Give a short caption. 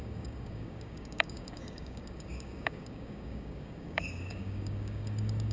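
Spinning reel being worked while playing a hooked carp.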